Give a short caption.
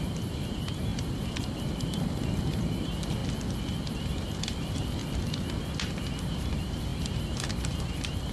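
Outdoor evening ambience: a low steady rumble under a thin, continuous chirring of insects, with a few sharp crackles scattered through it.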